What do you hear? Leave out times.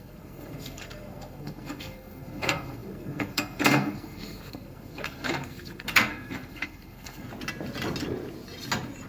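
Washing machine being taken apart by hand: a screwdriver working out screws and plastic and sheet-metal parts being handled and lifted off, giving an irregular run of clicks, knocks and rattles.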